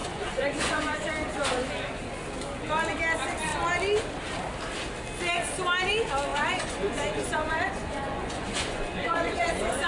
North Capitol Street, Washington, DC, USA - Union Station McDonald
In front of the McDonald in Union Station.
A very busy Thursday noon.
December 2016